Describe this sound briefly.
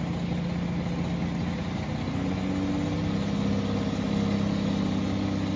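Diesel engine of a loaded logging truck pulling hard up a gravel grade. It runs steadily with small shifts in pitch and grows gradually louder as the truck approaches.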